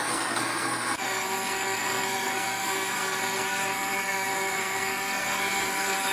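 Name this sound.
blender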